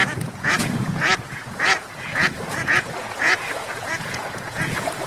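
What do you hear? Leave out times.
A flock of mallards quacking.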